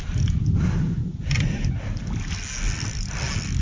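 Low rumbling noise from a fishing kayak and its gear being handled while a hooked red drum is fought on the rod, with a few faint knocks.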